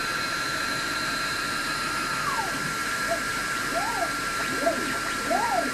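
A desktop CNC machine's stepper motors whine in short rising-then-falling glides, several times from about two and a half seconds in, as the axes move the lit laser head to mark a cross. Under them run a steady fan-like hiss and a steady high whine.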